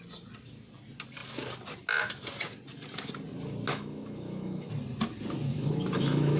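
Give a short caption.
Clicks and knocks of hands handling a CRT TV's chassis board and its parts.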